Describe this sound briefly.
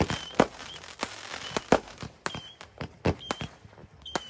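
Aerial fireworks going off repeatedly: many sharp bangs and pops at irregular intervals.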